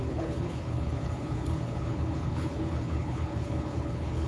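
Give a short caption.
Floor-standing air conditioner running: a steady deep hum with a few thin, steady whining tones over it.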